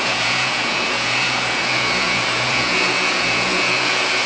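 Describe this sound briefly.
Handheld car polisher running steadily with a steady whine, its microfiber cutting pad working compound into car paint during paint correction.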